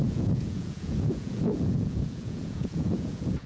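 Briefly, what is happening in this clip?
Wind buffeting a camcorder microphone.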